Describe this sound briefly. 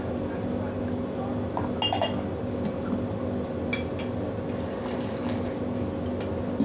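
Small porcelain tea cups, lids and pitchers clinking lightly against each other and the table as tea ware is handled, with short spells of tea being poured. A steady low hum runs underneath.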